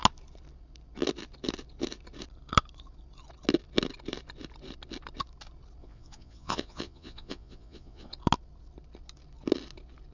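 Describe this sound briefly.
Dry edible clay being chewed close to a small microphone.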